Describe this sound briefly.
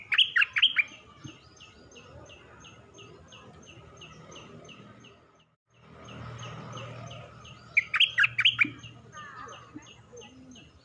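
Caged decoy songbird calling.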